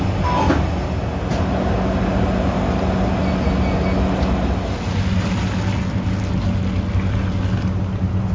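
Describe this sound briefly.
Steady kitchen background noise: a constant low drone under an even rush.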